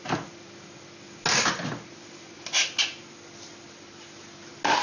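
A few separate clinks and knocks of a spoon and bowls against a glass mixing bowl, with quiet between them; the loudest comes a little under one and a half seconds in, and another starts near the end.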